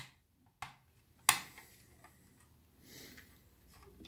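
A few light clicks and taps from a small die-cast model pickup truck and its tailgate being worked by hand, the loudest about one and a half seconds in.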